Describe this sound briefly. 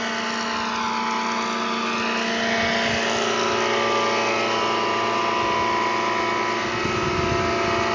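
Electric wood planer (jointer) machine running steadily: a constant mechanical hum with several steady whining tones.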